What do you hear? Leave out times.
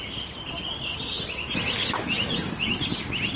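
Birds chirping and calling, many short rising and falling notes, over a low rustling background.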